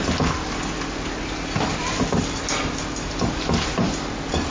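Hands mixing a bowlful of salted raw horse mackerel: wet fish slithering and rubbing against each other and the bowl, with scattered light knocks.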